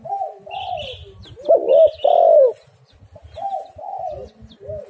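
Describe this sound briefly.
Spotted dove cooing.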